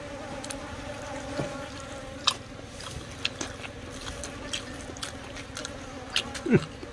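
Flies buzzing around the food in a faint, steady drone, with scattered soft clicks from eating by hand. About six and a half seconds in comes a short falling tone, the loudest moment.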